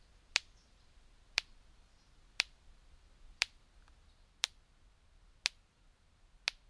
a small electrocution of a tree - KODAMA document
electric sparks between an electric fence and a tree in two different locations.
recorded during the KODAMA residency at La Pommerie September 2009.